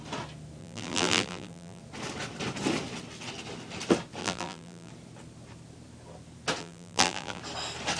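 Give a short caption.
Toy train-set pieces clattering, knocking and scraping as they are handled and set up to build the engine sheds, in several irregular bursts.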